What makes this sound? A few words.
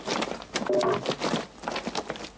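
falling rubble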